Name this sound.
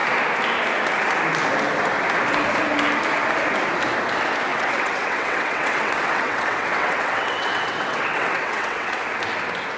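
applause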